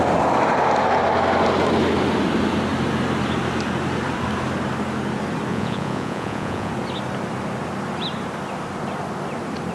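A vehicle passing by: a broad rush that swells to its loudest about half a second in and then slowly fades, over a steady low hum, with a few faint bird chirps in the second half.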